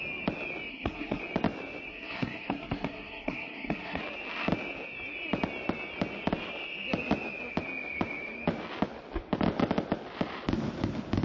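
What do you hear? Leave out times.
Fireworks display: aerial shells bursting and crackling in rapid, uneven succession.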